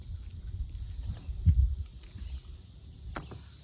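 Handfuls of wet clay scooped out by hand and dropped onto a wooden board, with one soft thud about halfway through, over a steady high hum of insects. A single sharp click comes near the end.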